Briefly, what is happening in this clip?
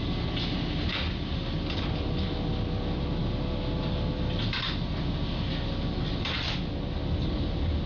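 Toronto streetcar running along its street track, heard from on board.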